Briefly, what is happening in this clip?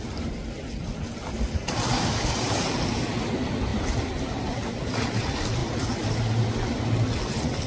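Outboard-powered speedboat running past at speed: a steady low engine drone under the rush of the hull and wake spray.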